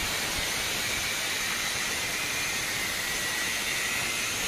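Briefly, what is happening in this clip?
Handheld angle grinder with an abrasive cut-off disc cutting through a steel reinforcing bar: a loud, steady high whine over a harsh grinding rasp.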